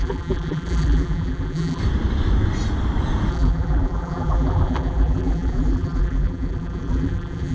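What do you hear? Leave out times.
Double-stack intermodal freight train rolling past a grade crossing: a steady rumble of wheels on rail, with scattered faint clicks.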